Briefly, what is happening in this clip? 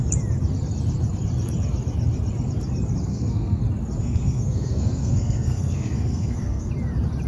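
Outdoor backyard ambience: a steady low rumble, with faint small birds giving short falling chirps over and over and a fast, high trill.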